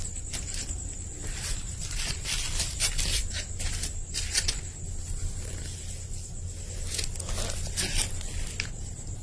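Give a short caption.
Insects trilling steadily at one high pitch, with irregular rustling and sharp clicks close to the microphone and a low rumble from handling.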